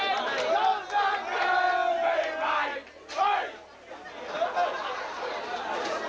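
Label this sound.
crowd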